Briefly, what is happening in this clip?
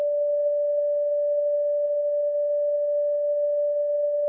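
Test-tube thermoacoustic engine singing: a steady, pure mid-pitched tone with faint higher overtones, driven by the temperature difference across the flame-heated steel wool in the glass tube.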